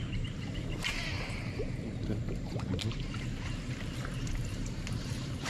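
Low steady rumble with a few sharp clicks and splashes from casting and working topwater lures on a baitcasting rod. The loudest click comes about a second in, trailing off in a falling hiss.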